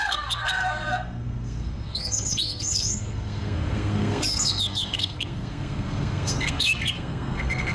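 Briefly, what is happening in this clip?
Orange-headed thrush (anis merah) singing.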